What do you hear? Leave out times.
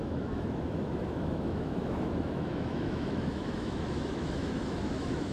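Ocean surf washing onto a beach, with wind rumbling on the microphone.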